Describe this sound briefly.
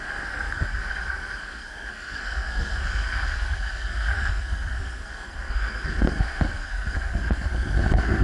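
A steady rush of sliding over packed snow, with short scrapes and wind rumbling on a moving action camera's microphone.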